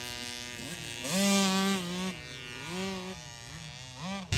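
Youth mini motocross bike's small engine buzzing, its revs rising, holding and dropping back about three times as the throttle is worked over a dirt jump. Near the end a louder, rougher noise cuts in suddenly.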